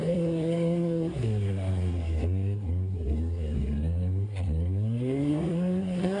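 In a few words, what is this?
race car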